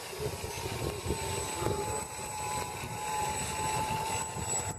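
Radio-controlled model airplane's engine buzzing in flight as it passes close overhead, its pitch sagging slightly as it goes by, over a low gusty rumble of wind on the microphone.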